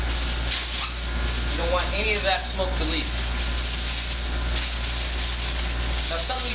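Aluminium foil being crinkled and pressed around a pan, over the steady low hum of a commercial kitchen's ventilation.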